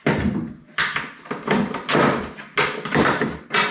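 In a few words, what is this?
impact driver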